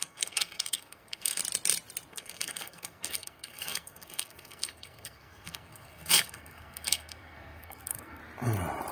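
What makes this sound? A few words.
metal canteen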